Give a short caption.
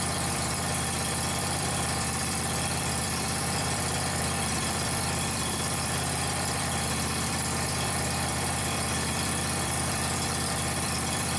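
Scag Tiger Cat zero-turn mower's engine running steadily at medium throttle while the hydrostatic drive is worked back and forth with the wheels off the ground, bleeding air from the freshly refilled hydraulic system.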